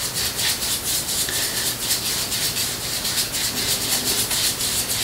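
Foam sponge brush scrubbing a coat of Mod Podge back and forth across foam core board: a quick, even run of soft rubbing strokes.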